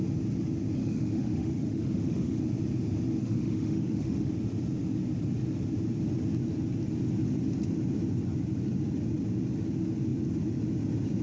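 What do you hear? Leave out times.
Steady cabin noise of a jet airliner in flight, heard from inside at a window seat: the even, deep drone of the engines and the air rushing past the fuselage, unchanging throughout.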